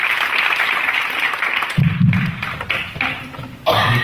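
Audience applauding. The dense clapping breaks off about halfway through with a sudden low thump and thins to a few scattered claps.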